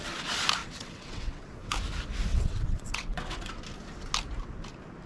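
Hands working dishes: a plastic bowl rubbed and scraped, with a few sharp clicks of utensils or pans. A low wind rumble runs on the microphone.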